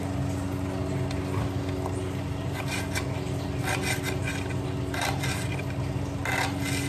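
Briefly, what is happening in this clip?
Kitchen knife chopping onion on a ceramic plate: irregular sharp clicks and taps as the blade strikes the plate, over a steady low hum.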